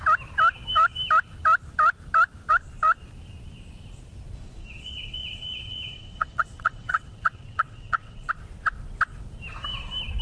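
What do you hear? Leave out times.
Several wild turkey gobblers calling from the roost, in repeated runs of rapid, evenly spaced notes.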